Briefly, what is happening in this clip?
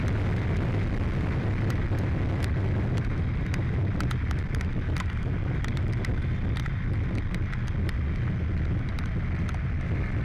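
Loud, distorted wind roar buffeting the camera microphone on a moving motorcycle, with a steady low engine and road drone underneath and scattered sharp crackles and pops.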